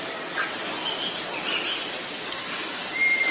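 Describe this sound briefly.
Parakeets chattering with scattered short chirps, broken by a few louder harsh screeches.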